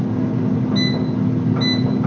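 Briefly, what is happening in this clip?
Air fryer's touch-panel control beeping as its buttons are pressed to set the cooking time: five short, high beeps, unevenly spaced, over a steady low hum.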